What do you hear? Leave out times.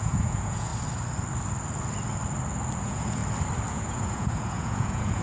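Field ambience: a steady high-pitched insect drone over a low rumble.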